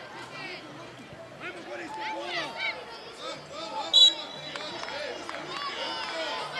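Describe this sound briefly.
Children's and adults' voices shouting and calling across a football pitch, with a few sharp knocks of the ball being kicked.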